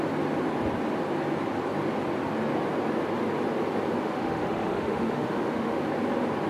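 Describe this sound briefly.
A steady mechanical drone with a faint low hum running under it, unchanging throughout, with no speech.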